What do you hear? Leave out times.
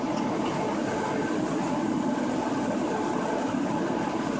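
Inside the cab of a DB class 143 electric locomotive running along the line: a steady rumble of wheels and running gear with a faint steady whine.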